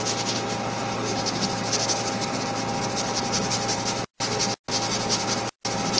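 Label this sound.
brush pen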